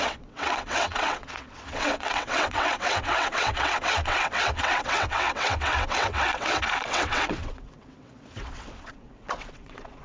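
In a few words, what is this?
bucksaw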